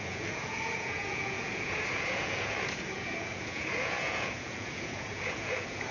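Steady mechanical drone of industrial sewing machines running, with a Siruba overlock machine stitching a ribbed waistband onto a garment body. Faint voices come through the machine noise about three and a half seconds in.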